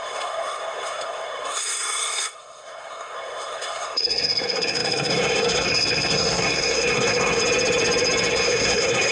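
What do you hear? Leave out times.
A single metal clank of steel plates being set down.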